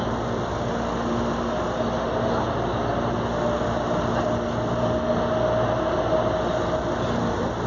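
CPTM Line 11-Coral commuter train running at reduced speed, heard from inside the passenger car. A steady rumble of wheels on rail sits under a low hum, and a higher whine comes up about two seconds in and fades near the end.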